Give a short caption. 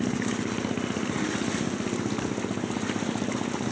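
Scrap-handling crawler crane's diesel engine running steadily, a low hum with a fast even throb, while its orange-peel grapple works the scrap pile; a few short knocks of metal scrap stand out.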